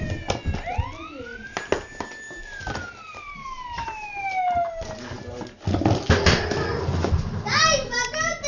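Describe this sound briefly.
A siren sound with two slow wails, each rising quickly, holding.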